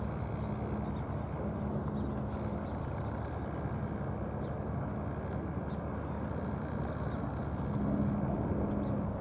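Steady outdoor background rumble with a faint droning hum that drops out about two and a half seconds in and comes back near the end, and a few faint high chirps.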